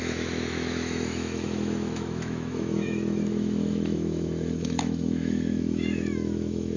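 A tabby cat meowing: a short meow about three seconds in, then a longer meow falling in pitch about six seconds in. Under it runs a steady low motor hum.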